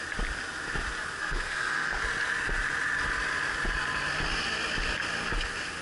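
Footsteps of someone walking with the camera, about two to three steps a second, over a steady hiss that grows louder in the middle.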